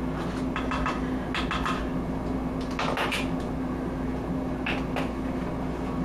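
Plastic measuring spoons clicking and clattering as they are handled, light clicks in small clusters with the sharpest pair about three seconds in, over a faint steady hum.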